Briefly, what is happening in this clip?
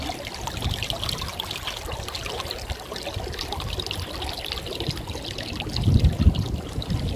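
Water splashing and trickling along the hull of a boat moving across a lake.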